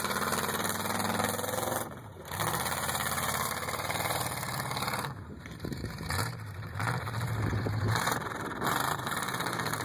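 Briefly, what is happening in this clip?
Demolition derby car engine revving up and easing off again and again as the car is driven hard, with its pitch rising and falling.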